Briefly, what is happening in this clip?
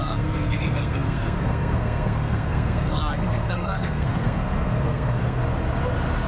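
Tuk-tuk's small engine running steadily, with tyre and traffic noise, heard from inside its open-sided cabin while it drives.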